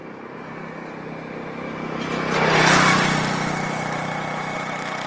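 A motor vehicle's engine running steadily, with a vehicle passing close by about two and a half seconds in, its noise swelling and then slowly fading.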